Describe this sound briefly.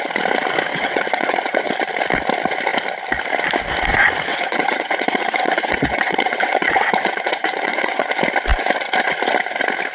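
Underwater sound picked up by a GoPro camera in its waterproof housing: a steady, muffled water hiss with irregular sharp clicks and knocks throughout.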